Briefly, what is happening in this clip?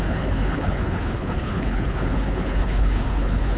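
A TER regional train running through the station beside the platform, a steady loud rumble of motors and wheels.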